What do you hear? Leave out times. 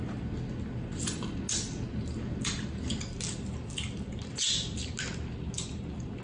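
Close-up eating sounds: scattered wet clicks and squishes of hands pulling shrimp and snow crab meat from the shell, and of chewing, over a steady low hum.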